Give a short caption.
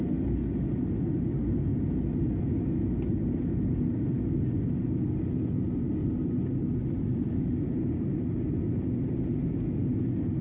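Steady roar of airflow and jet engines inside the cabin of a Boeing 737-900 on its descent to land.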